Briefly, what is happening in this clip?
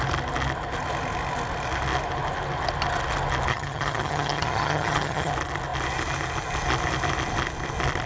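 Steady rush of wind buffeting the microphone, with road and tyre noise from a bicycle riding at race speed in a bunch.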